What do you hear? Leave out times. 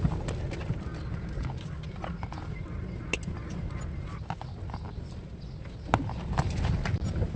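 Scattered small clicks and taps of a metal F-connector and coaxial cable being handled and screwed together, over a low steady rumble.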